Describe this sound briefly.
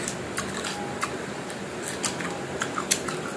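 Firm green mango slices bitten and chewed close to the microphone: crisp crunches and wet mouth clicks, irregular throughout.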